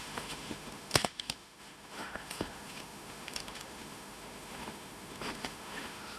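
Small twig campfire crackling as it catches from firelighters, with scattered sharp cracks, the loudest about a second in.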